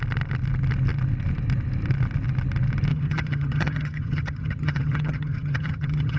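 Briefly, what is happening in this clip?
Wind buffeting and road rumble on a road bike's camera microphone while riding: a steady loud rumble with many small clicks and knocks from the road surface.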